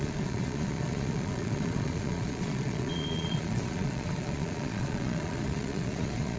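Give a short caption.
Steady low hum of running ventilation.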